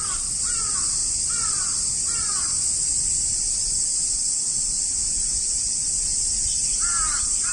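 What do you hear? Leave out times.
A crow cawing in a quick run of about nine caws.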